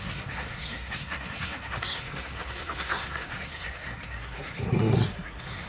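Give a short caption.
Dog panting.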